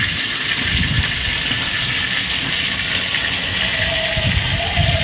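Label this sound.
background noise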